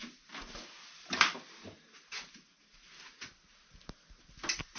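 Scattered knocks, clunks and rustles of a bicycle being handled and hung on a scale for weighing. The loudest knocks come about one and a half seconds in and again near the end.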